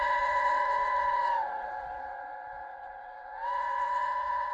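Steam locomotive Oliver Cromwell's whistle sounding one long blast of several tones at once. It sags lower and quieter about one and a half seconds in, comes back up to full pitch about two seconds later, and cuts off sharply.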